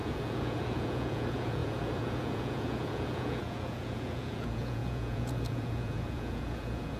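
Steady low electrical hum with an even rush of air-handling and equipment noise from the consoles and ventilation of a missile launch control room, unchanging throughout.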